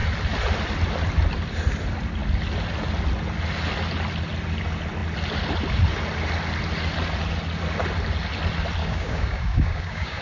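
Wind buffeting the microphone with a low, fluttering rumble over a steady wash of surf, broken by two brief knocks, one midway and one near the end.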